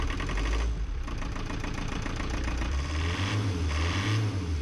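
Volvo Penta TMD22 marine diesel turning over on its starter with an even rhythmic beat, then catching and running unevenly for a couple of seconds about two and a half seconds in, as it is restarted after its injectors were refitted.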